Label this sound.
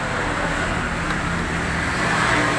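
traffic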